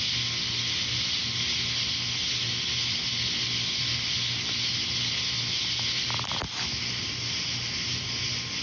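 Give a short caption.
A steady high-pitched outdoor hiss on a stormy night.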